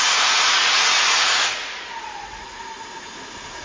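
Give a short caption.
Steam locomotive.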